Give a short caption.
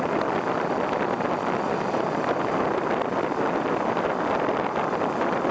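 Steady, loud wind rush buffeting the microphone of a hand-held camera on a moving motorcycle, covering any engine sound.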